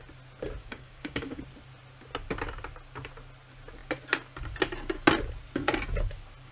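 Handling noise of a hard plastic cosplay helmet being picked up and moved: irregular knocks, clicks and rustles, about half a dozen, the loudest about two-thirds of the way through.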